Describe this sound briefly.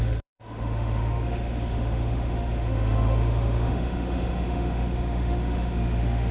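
Diesel engines of a JCB 3DX backhoe loader and a Powertrac 434 DS tractor running steadily with a heavy low rumble.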